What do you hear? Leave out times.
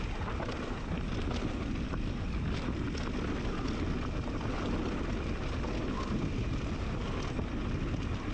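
Santa Cruz Hightower mountain bike rolling over dry, rocky dirt singletrack: steady wind rush and low rumble on the camera microphone, with the crunch of knobby tyres on loose gravel and scattered short clacks and rattles from the bike.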